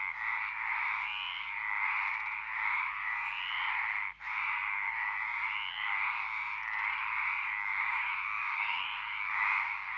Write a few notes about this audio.
A recording made on the way home from the local bar. SonyWM D6 C cassette recorder and Sony ECMS 907